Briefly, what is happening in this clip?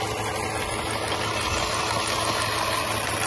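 Steady whir of small electric motors from a radio-controlled CAT 950M model wheel loader and a model conveyor belt, with scattered clicks and rattles of small stones as the loader works gravel and tips it into the conveyor's hopper.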